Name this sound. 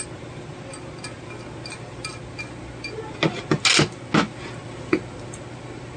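metal case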